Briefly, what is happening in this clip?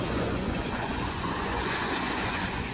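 Small waves lapping onto a sandy beach.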